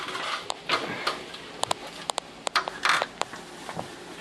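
Irregular sharp clicks and knocks with short scrapes and rustling: handling and movement around a stepladder and drop-ceiling grid.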